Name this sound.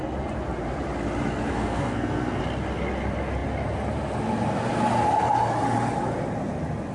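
police siren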